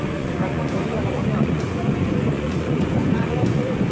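Boat engines running over churning water and wind on the microphone, a steady loud rumble with faint voices underneath.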